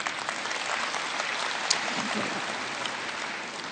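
Audience applauding, a steady patter of many hands clapping that eases off a little near the end.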